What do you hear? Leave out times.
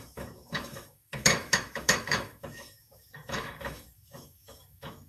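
Wooden spoon scraping and knocking against the inside of a stainless steel pot as flour is stirred and toasted in melted butter, in irregular bursts of clicks and scrapes with short pauses between.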